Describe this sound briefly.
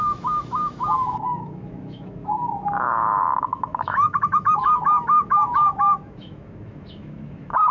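Zebra dove (perkutut) cooing.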